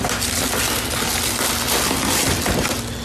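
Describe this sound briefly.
Crinkling and crackling of plastic-wrapped expanding-foam packing as it is pulled out of a cardboard box, with scattered sharp clicks.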